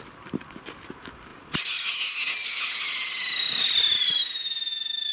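Vico 'Area 51' whistling ground-launched firework ignites with a sudden rush about two seconds in and gives a loud, piercing whistle. The whistle slides steadily down in pitch for about four seconds, then fades away near the end.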